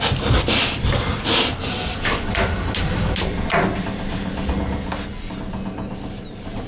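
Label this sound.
kitchen sounds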